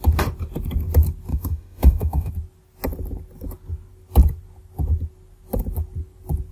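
Typing on a computer keyboard: an irregular run of key clicks, some quick and some spaced out, over a faint steady hum.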